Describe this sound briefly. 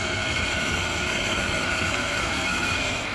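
Hampton Bay HBT120A 12,000 BTU window air conditioner running steadily: its Sanyo rotary compressor and its General Electric fan motor, whose bearings are worn, give an even rush with steady high whining tones.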